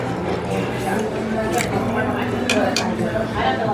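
Indistinct background chatter of people talking in a busy restaurant, with a few light clicks scattered through it.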